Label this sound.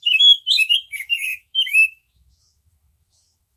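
thrush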